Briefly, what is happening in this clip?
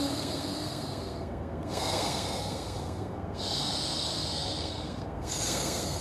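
A man breathing forcefully in and out through one nostril at a time.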